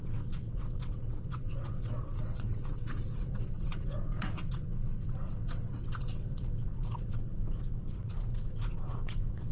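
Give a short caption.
Close-up eating sounds: chewing and biting with scattered sharp crunches as grilled chicken is eaten by hand. A steady low hum runs underneath.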